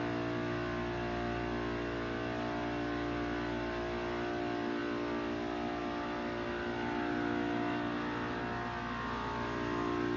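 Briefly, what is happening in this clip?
Hermetic scroll compressors of a Multistack modular water chiller running steadily: an even, loud machine hum made of several steady tones, with no start or stop.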